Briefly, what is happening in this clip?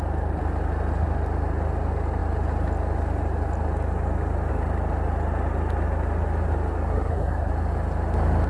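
Small motorcycle engine running steadily as the bike rides along, a constant low hum with an even pulse.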